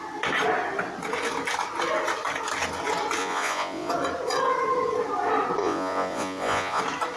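Plastic whisk stirring flour into cake batter in a glass bowl, giving irregular light clicks and taps against the bowl, the sharpest about half a second in. Faint voices in the background.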